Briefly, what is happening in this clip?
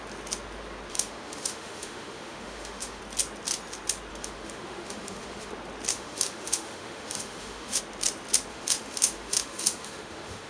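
Plastic 3x3 Rubik's cube being turned by hand, its layers clicking with each turn.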